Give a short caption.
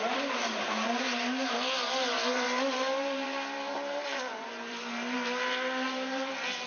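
Historic racing cars' engines revving hard one after another, climbing in pitch through each gear and dropping at the shifts, with the pitch rising and falling repeatedly as the cars accelerate away and pass.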